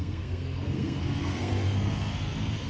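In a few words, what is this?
vehicle engine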